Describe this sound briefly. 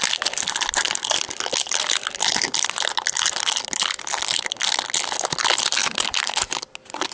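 Clear plastic wrapping from a pack of trading cards being torn and crinkled by hand.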